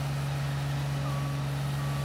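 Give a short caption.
Small Cat CB14B tandem asphalt roller running with a steady diesel hum.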